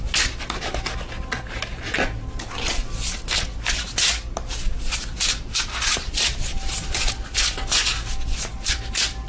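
Tarot deck being shuffled by hand: an irregular run of quick card snaps and rustles.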